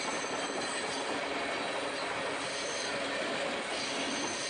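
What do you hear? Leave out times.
Freight cars, tank cars among them, rolling past at close range: a steady loud rumble and rattle of steel wheels on rail.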